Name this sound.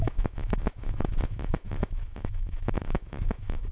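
water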